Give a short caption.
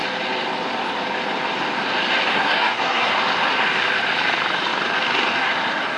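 US Coast Guard MH-65 Dolphin helicopter hovering low.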